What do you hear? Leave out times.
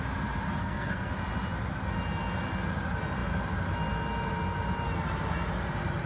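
2004 New Holland TC56 combine harvester running steadily while cutting and threshing wheat: even engine and machinery noise, with a faint whine that comes and goes.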